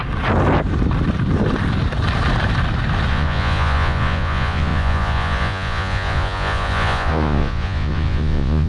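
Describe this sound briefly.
Wind buffeting a skier's point-of-view camera microphone while skiing, over the steady hiss and scrape of skis running on packed snow.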